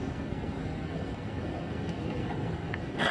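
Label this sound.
throat clearing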